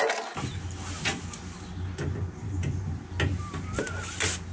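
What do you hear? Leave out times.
A small power tool's motor whines steadily.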